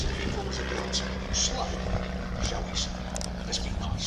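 Vintage single-engine propeller trainer flying overhead, its de Havilland Gipsy Major inline-four piston engine giving a steady drone.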